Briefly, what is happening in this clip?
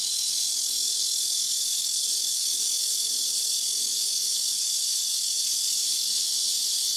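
Black cicada (Cryptotympana atrata) calling.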